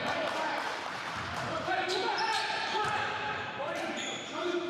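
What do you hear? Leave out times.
Live basketball game sound: the ball bouncing on a hardwood gym floor, with players' voices calling out indistinctly, echoing in a large gymnasium.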